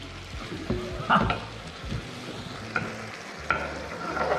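Meat and onions sizzling in a hot pan while chopped cherry tomatoes are scraped off a wooden board into it with a knife, with a few short knocks and scrapes of knife on board.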